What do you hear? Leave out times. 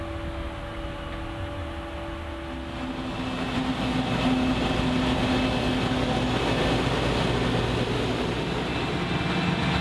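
Farm machinery running steadily.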